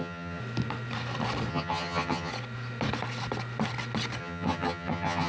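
Spoon stirring a thick, foamy slime mixture of glue, shaving cream and soap in a plastic bowl: irregular clicks, taps and scrapes against the plastic, over a steady low hum.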